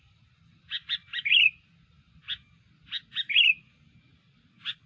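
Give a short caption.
Sooty-headed bulbul (kutilang) calling over and over, a chatty lure call of the kind used to draw in wild bulbuls.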